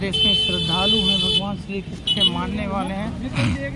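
Street traffic with voices talking, and a vehicle horn sounding a steady note held for about a second near the start, then a short toot about two seconds in.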